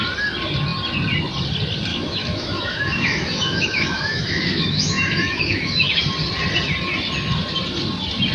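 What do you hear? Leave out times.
Many birds chirping, short overlapping calls all through, over a steady low background rumble.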